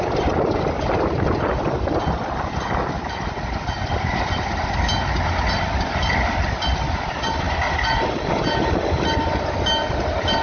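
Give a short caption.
Diesel locomotives running in a rail yard, a steady low rumble, with a switcher moving slowly along the tracks.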